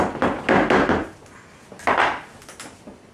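Kitchen handling noises as food is worked into a glass baking dish: rustling with light knocks and clinks, in a longer spell at the start and a short one about two seconds in.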